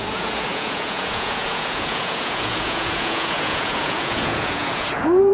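Small mountain waterfall, water pouring and splashing over rocks close by: a steady, loud rush of falling water. Near the end the rush stops abruptly and a loud pitched sound that rises and falls in pitch comes in.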